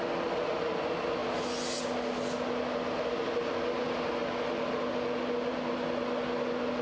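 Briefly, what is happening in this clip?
Class 91 electric locomotive 91101 humming steadily at close range, a continuous machinery drone made of several steady tones over a rushing haze.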